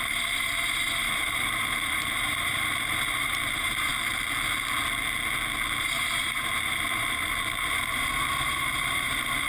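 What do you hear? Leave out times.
Timberjack 201 skidder's engine running steadily under load as it drives and tows, heard close beside its upright exhaust muffler.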